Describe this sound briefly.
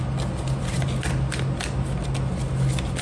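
A tarot deck being shuffled by hand.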